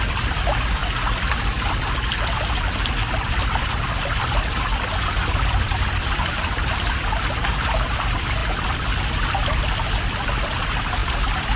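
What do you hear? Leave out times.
Small bell-shaped fountain, its dome of water pouring back into a shallow basin in a steady, unbroken splashing, over a low steady rumble.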